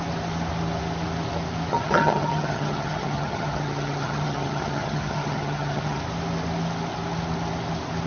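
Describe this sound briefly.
Whole fish deep-frying in a wok of hot oil: a steady bubbling sizzle over a steady low hum.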